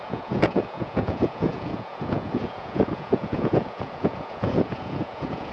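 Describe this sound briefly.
Wind buffeting the microphone on a motorcycle at highway speed.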